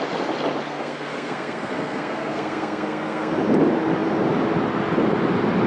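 Diesel freight locomotives approaching, their engine sound growing louder from about three seconds in as the train nears.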